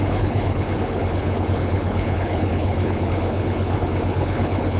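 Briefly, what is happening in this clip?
Belt-driven threshing machine running steadily as bundles of crop are fed into it: a loud, continuous mechanical drone.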